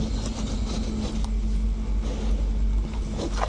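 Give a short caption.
Steady low mechanical hum with a held tone.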